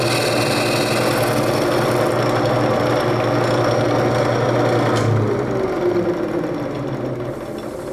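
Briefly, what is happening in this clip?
Shop-built wood lathe running while its cutting tool shaves a spinning wooden banjo rim.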